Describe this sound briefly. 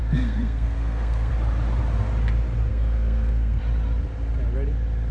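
A steady low engine hum, as of a vehicle idling nearby.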